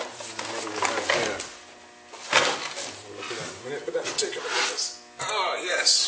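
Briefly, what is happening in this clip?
Cardboard box and packing rustling as a drilled and slotted steel brake rotor is lifted out and handled.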